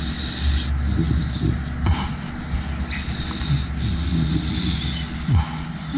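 Beagle breathing through her nose while her cheek and chin are rubbed by hand, with two short thumps. Near the end she gives a brief, low-pitched whine.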